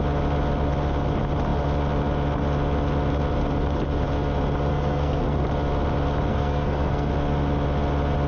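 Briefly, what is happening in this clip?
A 125 cc motorcycle engine running at a steady cruising speed, with a continuous drone and no revving changes, mixed with wind and road noise.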